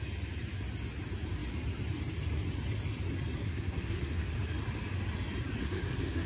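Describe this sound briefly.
Open and covered hopper cars of a Florida East Coast Railway freight train rolling past: a steady low rumble of steel wheels on rail.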